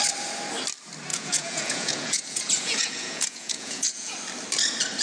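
Badminton doubles rally: sharp racket strikes on the shuttlecock in quick, irregular succession, with shoes squeaking on the court mat and a murmuring crowd.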